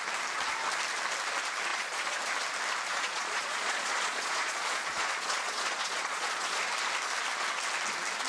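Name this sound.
audience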